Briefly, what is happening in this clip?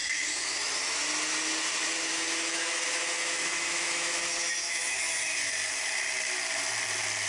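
Angle grinder cutting through steel bolt studs, running continuously with its motor note sagging and recovering again and again as the wheel bites into the metal. The level drops briefly a few times.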